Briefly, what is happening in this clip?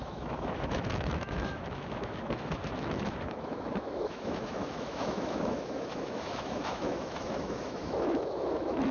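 Wind rushing over the microphone on a moving motorcycle, with the motorcycle's engine and road noise underneath.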